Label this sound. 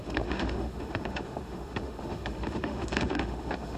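mobility scooter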